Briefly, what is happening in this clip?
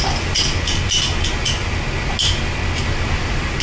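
Potato peeler shaving flakes off a wedge of Parmigiano Reggiano: a series of short, faint scraping strokes at irregular intervals.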